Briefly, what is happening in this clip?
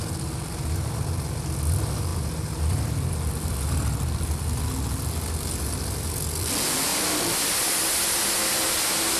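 Drag racing car engine running at low revs with a steady low rumble.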